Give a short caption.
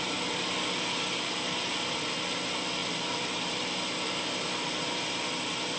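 Sawmill band saw ripping lengthwise through a waru log, with no break: a steady hiss of the cut over the even running tones of the saw's motor and wheels.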